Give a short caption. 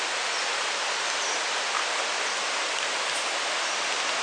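Steady rushing outdoor noise in a forest, even throughout.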